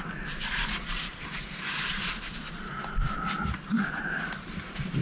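Pages of an old paper book being turned and handled, with faint paper rustle and a brief low thump about three seconds in.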